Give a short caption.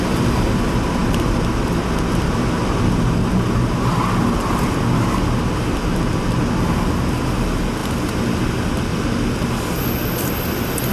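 Steady car engine and tyre noise heard from inside the cabin while driving.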